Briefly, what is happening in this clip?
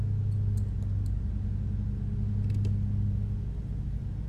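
Hands handling the carbon-fibre frame of a quadcopter drone during reassembly.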